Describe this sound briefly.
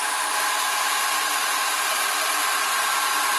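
Milling machine running with no load, its spindle turned through belts and pulleys by a four-pole three-phase motor on a variable frequency inverter set to 65 Hz, the motor at about 1950 rpm. A steady mechanical hum with several high, steady whining tones.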